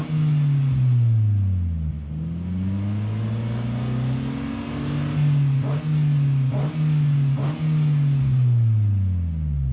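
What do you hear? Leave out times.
Nissan NV350 Caravan's 2.0-litre QR20DE four-cylinder petrol engine, breathing through a Fujitsubo Authorize R aftermarket muffler and a GruppeM Power Cleaner open intake filter, idling with a steady low hum.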